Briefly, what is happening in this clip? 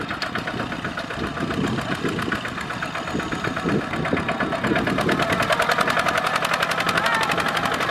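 Single-cylinder Kubota RT140 diesel engine of a two-wheel walking tractor running under load with a rapid, even firing beat as it pulls a heavy straw trailer.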